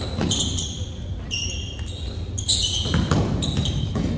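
Basketball bouncing repeatedly on a gym floor, with short high sneaker squeaks between the thumps and the echo of a large hall.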